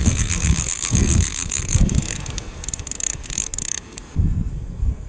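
Hand ice auger rasping through the thin refrozen ice of an old fishing hole, a continuous scraping that cuts off about four seconds in.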